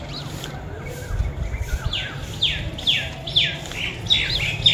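A bird calling: a run of sharp, falling notes about twice a second, starting about two seconds in, after a few soft chirps. A low, steady rumble lies underneath.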